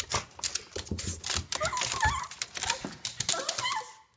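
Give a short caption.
Japanese Chin dog whining and squealing with excitement: short, high, rising squeals in several bursts, among scattered clicks and knocks.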